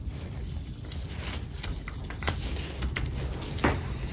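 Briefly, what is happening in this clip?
Gloved hands fitting parts onto an aluminium motorcycle triple clamp: scattered small clicks, taps and rustling of rubber gloves and parts, over a low steady hum.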